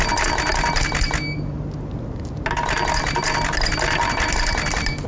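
Jelly beans clattering down a tube into a glass jar: two bursts of rapid, irregular clinks on glass, each about two seconds long, with a short gap about a second in.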